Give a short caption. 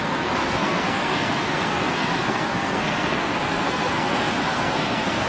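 Shallow rocky river rapids rushing steadily, a constant wash of water pouring over and around stones.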